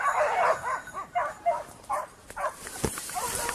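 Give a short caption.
A pack of basset griffon vendéen hounds giving tongue in chorus.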